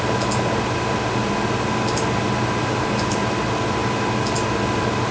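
Four faint computer mouse clicks, each a quick double tick of press and release, spread a second or so apart over a steady background hum.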